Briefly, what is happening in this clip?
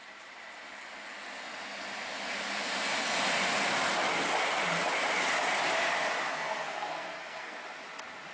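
ScotRail Class 170 Turbostar diesel multiple unit approaching and running past through heavy rain.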